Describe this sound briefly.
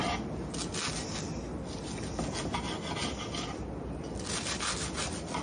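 Serrated knife sawing through a toasted brioche grilled cheese sandwich on a wooden cutting board: several runs of rasping back-and-forth strokes with short pauses between them.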